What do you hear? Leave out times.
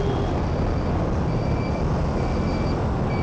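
Motor scooter running steadily through busy motorbike traffic: constant engine and road noise.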